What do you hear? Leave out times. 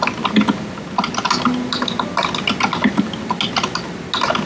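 Typing on a computer keyboard: quick runs of keystroke clicks with short pauses between them, as a sentence is typed out.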